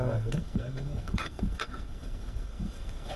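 A metal spoon clinking and scraping against a steel bowl and cooking pot as food is served, a few sharp knocks, the loudest two about a second in and half a second apart.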